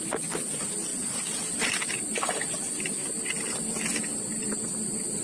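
Steady high-pitched insect drone from the ditch-side vegetation, with two sharp clicks about half a second in and a smaller cluster of clicks about two seconds in.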